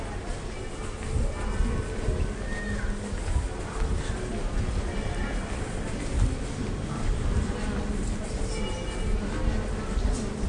Venise, Italie - Vespera
Angelus bells in Venezia. Walking around San Rocco & San Pantalon one can hear the sound of bells differently colored by the size & configuration of each little street but also a strange acoustic phenomenon wich is the permanence of a certain range of frequencies (around 400/500Hz) all along the walk. It feels like the whole space is saturated by this tone.